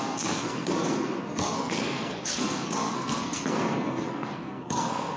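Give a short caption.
Two tennis balls kept going against a concrete wall in a fast solo rally.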